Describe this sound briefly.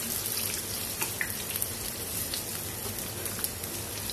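Potato kebabs shallow-frying in oil in a nonstick pan, giving a steady sizzle. Now and then a metal spatula clicks and scrapes against the pan as the kebabs are flipped.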